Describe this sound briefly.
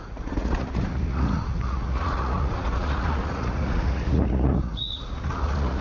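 Mountain bike ridden fast down a dirt trail, heard from an action camera on the rider: a constant rush of wind on the microphone mixed with tyres running over dirt and the rattle of the bike, with a few brief lulls.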